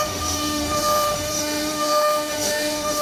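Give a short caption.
CNC wood-carving router spindle running with a steady high whine while the bit cuts into wood, with a fluctuating rasp of cutting on top.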